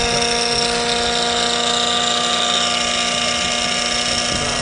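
Small electric suction fan set on the chimney of a model steam boat's charcoal-fired boiler, running with a steady whine. It pulls a draught through the firebox to get the charcoal burning and raise steam.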